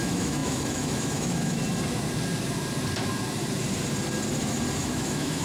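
Cincinnati Milacron Arrow 1250 vertical machining center's Y-axis jogged from the handheld pendant: a steady mechanical rumble of the axis drive moving the table, swelling slightly about one and a half seconds in. A single sharp click sounds about two and a half seconds in.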